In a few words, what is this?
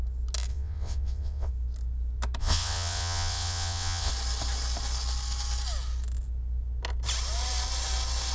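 electric screwdriver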